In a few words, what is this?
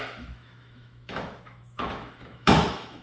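car diffuser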